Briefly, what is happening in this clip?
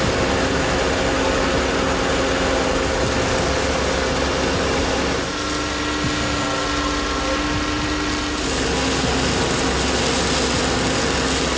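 Tractor running with its Dücker DUA boom-arm flail mower working: a steady mechanical drone with a constant whine.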